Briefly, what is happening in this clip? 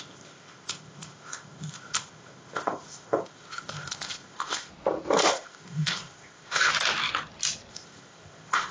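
Irregular clicks, taps and short plastic scrapes from opening an Asus Q405UA laptop: its keyboard deck is pried up by hand and screws are worked with a small precision screwdriver.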